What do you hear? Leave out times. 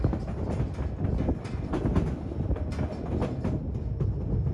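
Narrow-gauge train cars rolling along the track.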